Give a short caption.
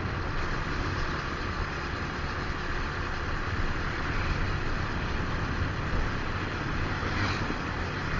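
Steady road-traffic noise: motor-vehicle engines running continuously, without a break.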